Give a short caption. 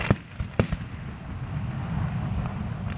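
Aerial firework shells bursting: about a dozen sharp bangs at irregular intervals, some in quick runs of two or three, with stretches of crackling between them.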